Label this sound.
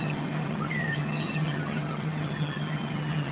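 bird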